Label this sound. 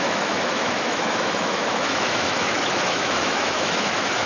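stream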